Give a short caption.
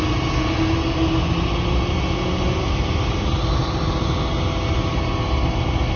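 Freightliner roll-off truck's diesel engine running steadily, driving the hydraulic hoist as a loaded dumpster is pulled up onto the bed, with a steady whine over the engine drone.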